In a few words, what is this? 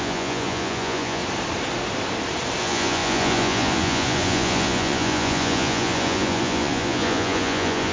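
surf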